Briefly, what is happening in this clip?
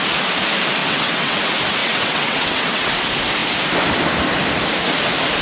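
Waterfall and cascading mountain stream, water rushing steadily over rocks.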